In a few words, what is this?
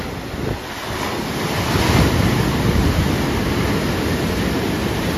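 ocean waves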